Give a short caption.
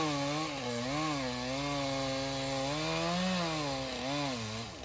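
Chainsaw cutting pecan wood, its engine speed rising and falling as the chain bites into the cut.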